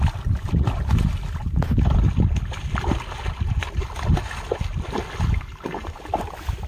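Irregular water splashing and sloshing as a hooked fish thrashes at the surface and a man wades waist-deep beside it.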